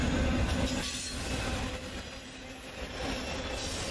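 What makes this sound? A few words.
freight train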